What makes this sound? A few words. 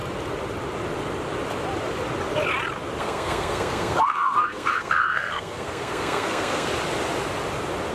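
shore water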